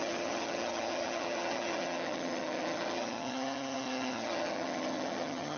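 Chainsaw on a TimberJig sawmill carriage ripping a log lengthwise, its engine running steadily under load. The engine pitch rises briefly about midway and settles back.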